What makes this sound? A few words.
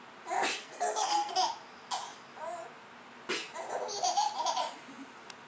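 baby laughter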